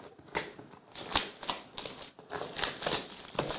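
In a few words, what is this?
shrink wrap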